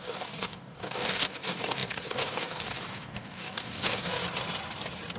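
Paper fast-food sandwich wrapper crinkling and rustling as it is handled and opened, in quick irregular crackles.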